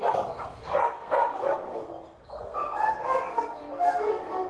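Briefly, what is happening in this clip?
Several shelter dogs barking and yipping in their kennels, bark after bark in quick, overlapping succession.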